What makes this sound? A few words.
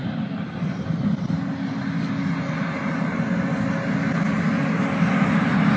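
engine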